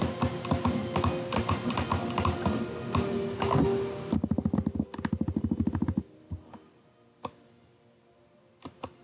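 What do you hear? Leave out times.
Clicking at a computer's keyboard and mouse.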